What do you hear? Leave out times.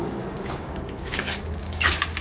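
Footsteps and scuffs on loose rubble and debris, with short crunches and scrapes.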